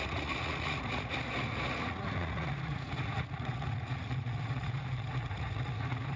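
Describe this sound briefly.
V-drive flat-bottom race boat's engine running hard at speed, its pitch shifting several times, mixed with the rush of wind and water spray past the stern.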